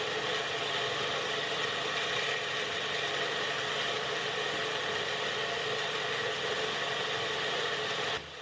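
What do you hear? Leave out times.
Single-serve personal blender running hard, blending a green smoothie of kale and frozen fruit: a loud, steady motor whine.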